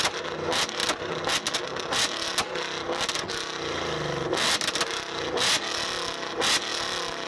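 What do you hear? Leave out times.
Ford Mustang GT's V8 held at high revs, its Borla exhaust popping and banging in rapid, irregular cracks, the pattern of a two-step rev limiter.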